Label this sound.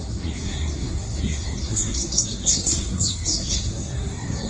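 bird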